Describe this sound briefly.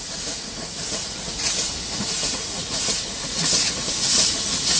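Great Western Railway pannier tank steam locomotive No. 4612 working a passenger train, its rhythmic exhaust beats growing steadily louder as it approaches.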